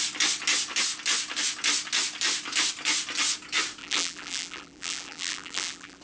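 Plastic trigger spray bottle misting houseplants: a quick run of short spray hisses, about three a second, then a brief pause and three more.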